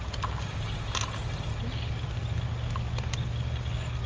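Charcoal fire under a spit-roasting whole pig, giving scattered sharp crackles and pops at irregular times over a steady low rumble.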